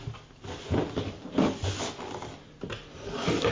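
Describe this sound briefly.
Cardboard box being opened by hand: the lid and inner flaps pulled open, with a few sharp knocks and scraping rustles of cardboard.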